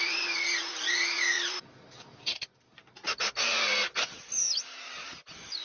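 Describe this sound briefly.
Makita cordless drill spinning a sandpaper-wrapped dowel inside the bored hole of a zebrawood block, sanding the hole wider with 80-grit paper.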